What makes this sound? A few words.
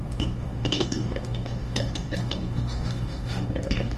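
toy cutlery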